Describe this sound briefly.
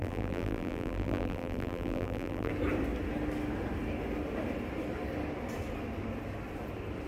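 Shopping mall interior ambience: a steady low hum and rumble under indistinct background chatter of shoppers.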